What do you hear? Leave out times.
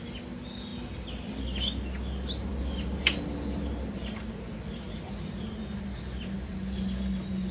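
Small birds chirping.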